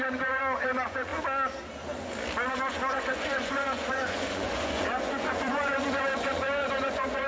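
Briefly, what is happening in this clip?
Several autocross race cars racing on a dirt circuit, their engines rising and falling in pitch as they rev and shift. A commentator's voice over loudspeakers runs alongside the engines.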